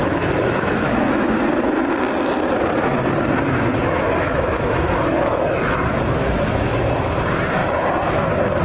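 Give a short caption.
A military jet flying a display, its engine noise a steady, loud roar.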